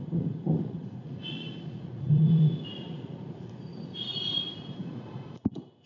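Low room noise with faint, indistinct background sounds, then a single sharp computer-mouse click near the end, after which the sound drops out completely.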